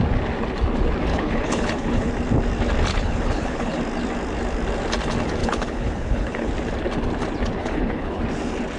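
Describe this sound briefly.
Wind rushing over the camera microphone and mountain-bike tyres rolling on a dirt road during a ride, with occasional sharp clicks and rattles from the bike.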